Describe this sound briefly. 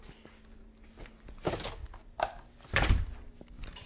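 A few dull thumps and knocks, spaced apart.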